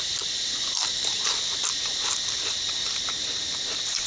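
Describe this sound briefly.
Close-up chewing of crispy crickets.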